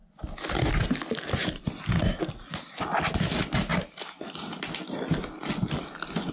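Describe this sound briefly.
A taped cardboard box being opened by hand: irregular scraping, tearing and knocking of the cardboard flaps and tape.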